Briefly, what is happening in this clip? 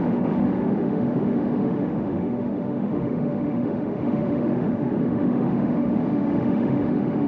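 Steady low drone of running machinery, with a few faint steady tones in it.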